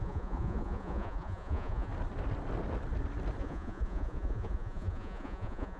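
Wind buffeting the microphone of a camera carried on a moving bicycle, a heavy low rumble over the steady noise of surrounding car and scooter traffic.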